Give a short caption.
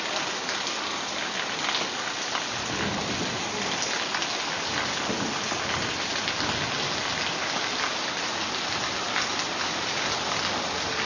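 Steady rain falling on trees, roofs and the street: a continuous hiss with scattered drop taps.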